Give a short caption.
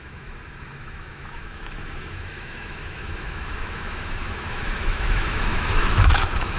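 Rushing whitewater of a river rapid growing steadily louder as a whitewater kayak closes on the drop.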